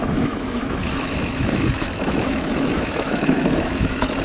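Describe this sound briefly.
Mountain bike being ridden along a dirt trail: tyres rolling and the bike rattling over bumps, with a few sharp knocks.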